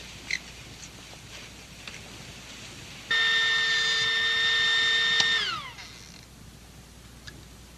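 Small benchtop laboratory centrifuge: a steady high-pitched whine starts suddenly a little before halfway and holds for about two seconds. It then falls in pitch and fades out as the rotor spins down. Before it there are only a few faint clicks.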